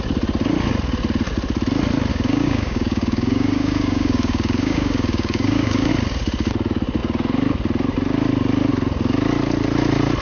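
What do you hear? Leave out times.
Yamaha YZ450FX dirt bike's four-stroke single-cylinder engine running steadily at low trail speed.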